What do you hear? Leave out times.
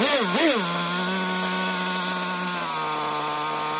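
Kyosho GZ15 small two-stroke petrol engine running on a test stand.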